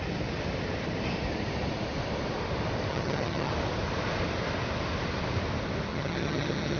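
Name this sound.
ocean waves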